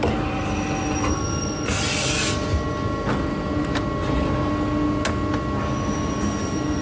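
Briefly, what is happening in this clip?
Aluminium window corner crimping machine running with a steady hum.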